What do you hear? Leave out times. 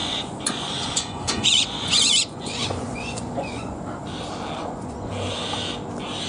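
Indian myna calling.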